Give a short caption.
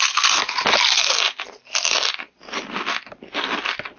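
A person eating crunchy potato chips: loud, dense crunching as a mouthful is bitten.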